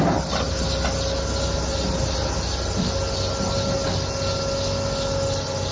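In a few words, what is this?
diesel engine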